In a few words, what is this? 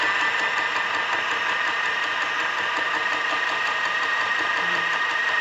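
sewing machine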